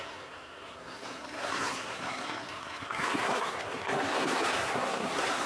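Sea washing on a pebble shore, with footsteps crunching on the stones from about two and a half seconds in.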